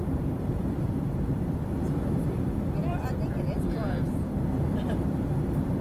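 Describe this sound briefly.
Steady cabin noise of an airliner in flight on its descent: a loud, even low drone of engines and rushing air, with faint brief voices now and then.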